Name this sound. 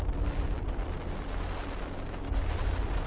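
wind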